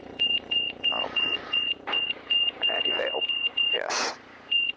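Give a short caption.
Stall-warning beeps from the avionics of a Van's RV-12 in the landing flare: short high beeps come faster and faster until they run almost together.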